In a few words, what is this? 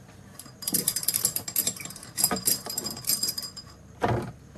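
objects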